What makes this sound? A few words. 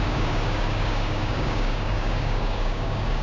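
wind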